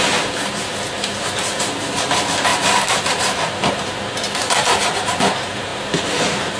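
Kitchen knife sawing through a carrot cake loaf onto a cutting board: soft scraping strokes, several of them louder, around the middle and near the end.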